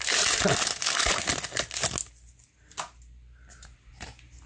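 Foil wrapper of a Triple Play baseball card pack being torn open and crinkled for about two seconds. The cards are then slid out and handled with a few faint rustles.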